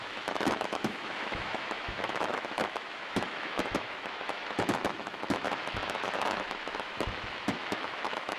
Summer Fireworks on the Beach
Friday night firework display in Bournemouth, UK. August 13th 2021. Field Recording of the whole display on the pier. From about a kilometre distance. Waves on the beach, crowds. Some wind noise. Applause at the end. Zoom H4n Pro woth Rode Videomic.
Field-Recording, beach, Crowd, Fireworks, summer, Bournemouth, evening, West-Cliff